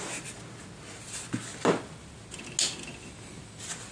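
Hands handling a smartphone: faint rustling, then two sharp clicks about one and a half seconds in and again a second later.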